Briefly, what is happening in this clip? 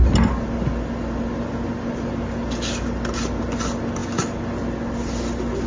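Kitchen food-preparation handling sounds.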